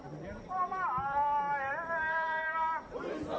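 Mikoshi bearers shouting: one long held call from about one to three seconds in, then many men's voices shouting together near the end.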